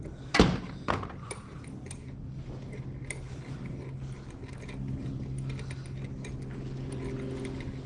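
Metal brake parts and hand tools being handled: a sharp metallic clank about half a second in, a smaller one just after, then light clinks and ticks. A steady low hum runs underneath.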